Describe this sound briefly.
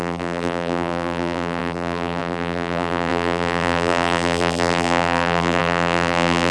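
City street traffic noise: a steady rumble of cars and buses.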